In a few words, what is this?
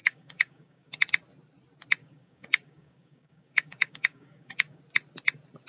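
computer keyboard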